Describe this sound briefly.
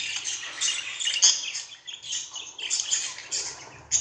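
Budgerigars chattering without a break, a busy warbling stream of chirps and squawks.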